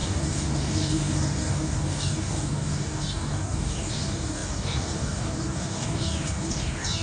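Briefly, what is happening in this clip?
Small birds chirping: many short, high chirps, repeated again and again, over a steady low outdoor background hum.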